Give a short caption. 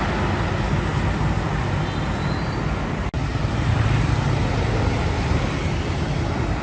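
Busy street traffic: box trucks and motor scooters passing close by, engines running and tyres on the road. The sound changes abruptly several times where short clips are joined.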